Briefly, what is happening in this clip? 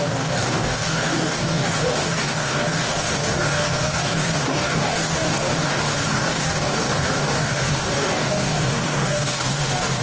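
A steady low hum under indistinct background voices.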